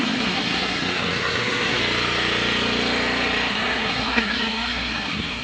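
An engine running steadily, a constant hum that neither rises nor falls.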